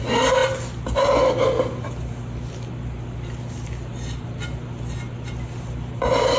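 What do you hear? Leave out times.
Chef's knife scraping across a wooden cutting board, gathering minced garlic.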